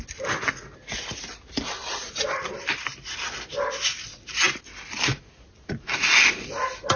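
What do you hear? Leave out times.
Dogs barking off and on, mixed with the rustling, rubbing and tapping of glitter paper being handled and pressed down on a cutting mat.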